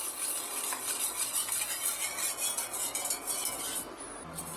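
Wire whisk stirring liquid in a stainless steel bowl, a rapid clattering scrape of wire against metal, as ferrous sulfate is whisked into vinegar.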